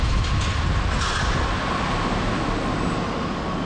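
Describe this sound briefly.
Outdoor city ambience: a steady low rumble with a faint steady higher tone above it.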